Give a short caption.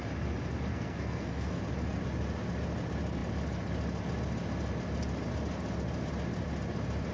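Excursion boat's engine running steadily as the boat cruises downriver, a continuous low hum with a haze of water and air noise over it.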